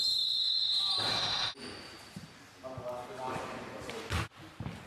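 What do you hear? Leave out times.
Indoor basketball game: a ball bouncing on a hardwood court, sneakers squeaking and players' voices calling out, all echoing in a large gym. The sound changes abruptly several times as short clips are cut together.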